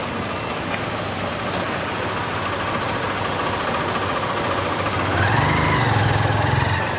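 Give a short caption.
Steady street and traffic noise.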